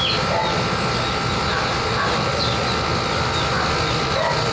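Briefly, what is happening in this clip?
Outdoor ambience with a steady low hum.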